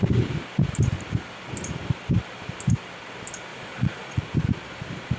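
A computer mouse being clicked: about a dozen short, irregular clicks that come through as dull taps, with a pause of about a second in the middle.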